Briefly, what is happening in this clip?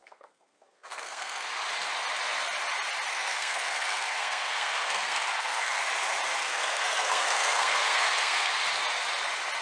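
Lionel die-cast Hudson model steam locomotive running on three-rail O-gauge track, its motor and gearing whirring and its wheels rattling on the rails in a steady mechanical clatter that swells and fades a little as it circles.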